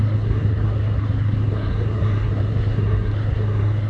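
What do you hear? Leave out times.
Honda Rebel 500's parallel-twin engine running at a steady pitch while riding, under a steady rush of wind and road noise.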